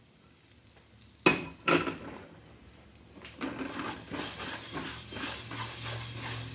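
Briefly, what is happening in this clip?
Minced shallot and toasted jasmine rice sizzling in hot oil in a saucepan while a spatula stirs and scrapes through them, the shallot starting to sweat.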